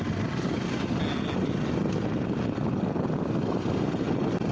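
Motorcycle on the move: engine running under wind buffeting the microphone, a steady low rumble.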